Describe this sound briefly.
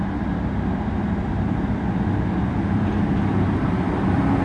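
ScotRail Class 156 Super Sprinter diesel multiple unit pulling away under power, its underfloor Cummins diesel engines running steadily.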